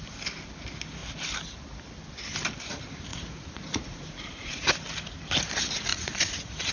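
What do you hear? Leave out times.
Trading cards being handled and flipped through, faint scattered clicks and rustles.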